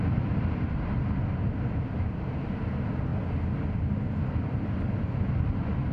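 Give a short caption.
Gas and steam venting from Mount Bromo's crater in a thick white plume, a steady deep rushing noise that holds without a break.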